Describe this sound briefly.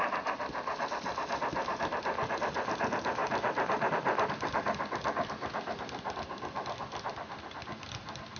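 Sound decoder in a Hornby 9F model locomotive playing rapid, even steam exhaust chuffs through the tender speaker as the model runs under power.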